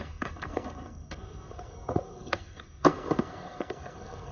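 Skateboard on concrete: urethane wheels rolling with scattered clacks and knocks of the board, and one loud, sharp clack about three seconds in.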